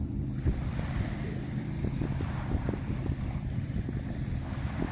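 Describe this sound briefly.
Small waves washing onto a sandy beach.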